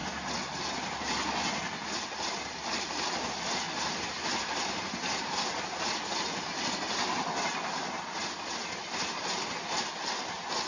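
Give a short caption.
Electric-hauled Rajdhani express passenger train passing close at high speed.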